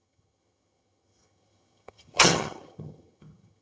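Golf driver striking a ball off a tee: one sharp, loud crack about two and a half seconds in, followed by two softer thuds.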